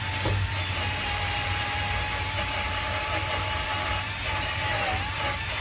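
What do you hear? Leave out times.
Cordless drill spinning a wire wheel brush against a rusty exhaust pipe, scrubbing off rust and corrosion to expose any leak hole: a steady motor whine over a scraping hiss.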